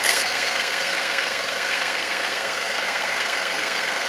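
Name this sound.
tractor engine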